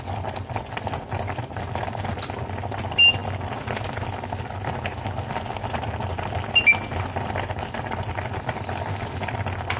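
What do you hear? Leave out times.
A pot on the stove bubbling steadily.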